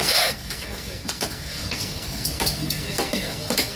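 Heavy fish-cutting knife working a trevally on a wooden stump chopping block. A short scraping swish comes just after the start, then a run of sharp, irregular knocks, some in quick pairs. Faint market voices run underneath.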